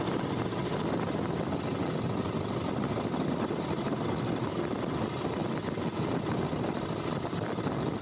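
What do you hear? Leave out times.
Small engine of a motorized outrigger boat (banca) running steadily, a loud, rapid, even pulsing of its firing strokes.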